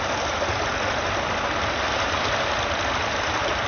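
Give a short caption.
Vintage tractor engine running steadily under load while it pulls a mounted plough, mixed with a steady hiss.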